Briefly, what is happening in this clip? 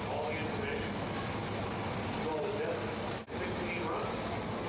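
Top Fuel dragster's supercharged nitromethane V8 running, a loud continuous noise broken by three short gaps at edits, with a voice heard beneath it in places.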